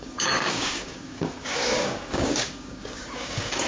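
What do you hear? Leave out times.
Knocks, clicks and clatter of objects being moved about on a desktop, a cardboard case box and plastic card stands among them.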